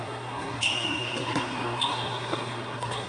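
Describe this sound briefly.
Tennis balls struck by rackets and bouncing on a hard indoor court: sharp, irregular pops.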